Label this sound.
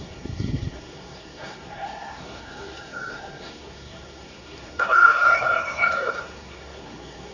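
rooster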